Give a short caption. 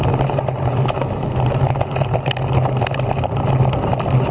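A Haibike XDURO AllMtn 2.0 electric mountain bike riding fast over a rough dirt and gravel track, heard through a camera mounted on its handlebar. The tyres on the ground and the shaking bars make a loud, steady rumble and rattle.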